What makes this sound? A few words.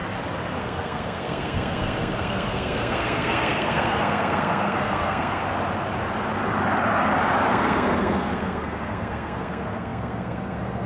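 siren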